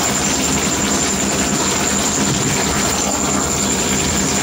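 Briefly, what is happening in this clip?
Ridge gourd, tomato and onion cooking in their own juices in a steel karahi over a gas flame: a faint, steady soft sizzle and hiss, with a thin high whine above it.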